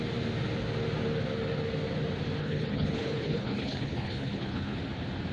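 Wind buffeting the phone's microphone: a loud, steady rush that is heaviest and most unsettled in the low end. A faint steady tone sits underneath until about three and a half seconds in.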